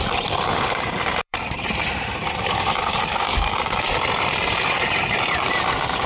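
Small toy truck driving over the ground, its wheels and mechanism rattling and scraping. The sound drops out for a moment about one and a half seconds in.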